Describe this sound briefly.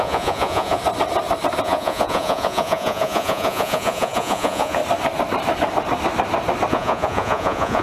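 15-inch gauge Pacific steam locomotive No.8 Hurricane working a passenger train.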